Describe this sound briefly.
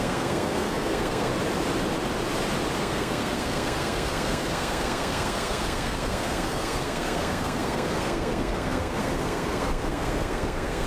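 Rough surf breaking and rushing along a rock jetty, with wind buffeting the microphone.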